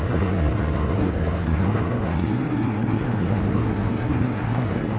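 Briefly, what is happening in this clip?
Atlas V rocket climbing just after liftoff.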